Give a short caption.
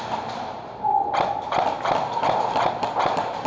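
Airsoft guns firing in two quick strings of sharp shots, about a dozen, a short pause.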